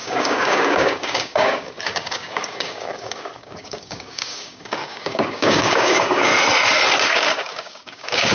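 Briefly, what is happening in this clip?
Cardboard box flap and plastic packaging tray rustling, scraping and crinkling as they are handled and the tray is slid out, in several spells.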